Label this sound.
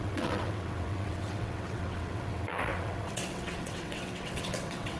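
mixing bowl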